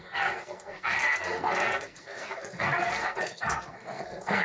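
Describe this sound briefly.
A Labradoodle and a black-and-white collie-type dog play-fighting, growling and grumbling in short, irregular bursts.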